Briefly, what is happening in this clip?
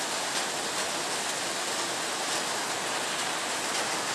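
Gulab jamun dough balls sizzling as they deep-fry in hot oil in a kadai over a lowered flame: a steady hiss.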